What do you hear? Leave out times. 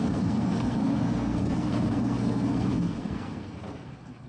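Industrial cloth-shredding machine running: a steady low hum under a dense rushing noise.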